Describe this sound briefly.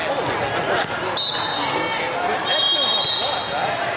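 Busy volleyball-hall din: many overlapping voices of players and spectators, with scattered thuds of volleyballs being hit and bounced and a few short, high sneaker squeaks on the court floor.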